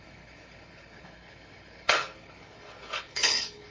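5.56 brass cartridge cases clinking against metal with a bright ring, once about two seconds in and twice more just after three seconds, over the faint steady hiss of a propane torch flame.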